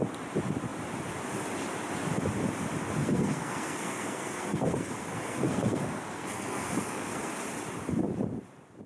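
Wind buffeting the microphone in gusts over a steady rush of sea surf, fading out just before the end.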